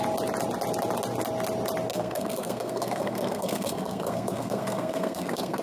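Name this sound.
camera shutter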